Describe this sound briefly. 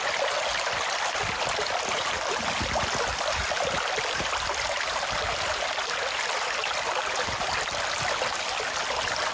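Shallow stream babbling steadily over mossy stones and through small riffles.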